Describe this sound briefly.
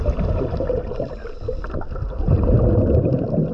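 Underwater sound of a scuba diver breathing through a regulator.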